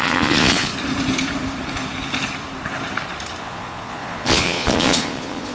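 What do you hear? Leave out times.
Mountain bike ridden fast down a dirt trail.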